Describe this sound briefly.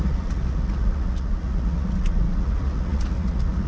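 Steady low rumble of a vehicle cruising at highway speed: road and wind noise, unbroken and even in level.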